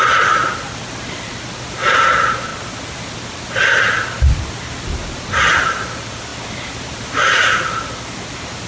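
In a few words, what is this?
breathing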